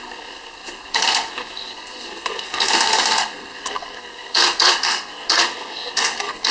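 Camera shutters firing in rapid bursts of clicks, about six bursts. The longest runs a little under a second, at roughly ten clicks a second.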